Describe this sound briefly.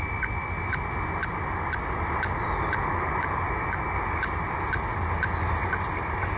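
Shortwave radio weather fax signal from the New Orleans broadcast, heard through a Tecsun PL-990x portable receiver's speaker in upper sideband.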